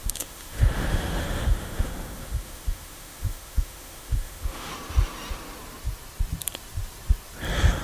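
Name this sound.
breathing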